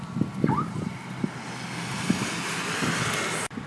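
Roadside outdoor noise: traffic on the road alongside and wind buffeting the microphone in irregular low thumps.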